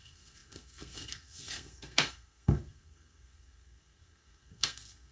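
Handling noise from a hardcover book: faint rustling of its glossy dust jacket as it is turned, and a few light knocks, the loudest a dull thud about halfway through as the book is stood upright on the laminate countertop.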